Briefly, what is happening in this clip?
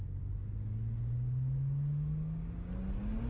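BMW N54 twin-turbo inline-six accelerating at part throttle, heard from inside the cabin.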